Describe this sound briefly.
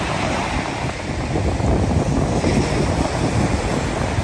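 Ocean surf breaking and washing up a sandy beach, with wind buffeting the microphone.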